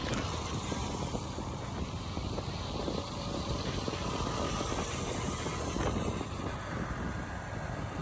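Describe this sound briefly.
Heavy wind buffeting the microphone over the steady running noise of a moving vehicle.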